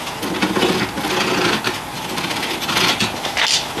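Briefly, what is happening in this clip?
Scraping and rubbing of a hand tool on metal in irregular strokes: grime being cleaned off the rear axle beam's steel mounting plate of a Mk2 Scirocco.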